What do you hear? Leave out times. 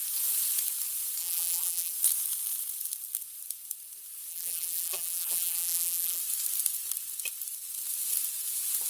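Vegetables frying in a cast-iron skillet on a tabletop gas stove: a steady sizzling hiss.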